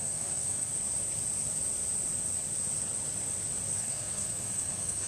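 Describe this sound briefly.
Steady high-pitched drone of crickets or other insects.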